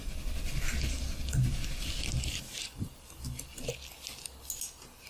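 Computer keyboard and mouse clicks: a fast, even run of clicks for about two and a half seconds, then a few scattered single clicks.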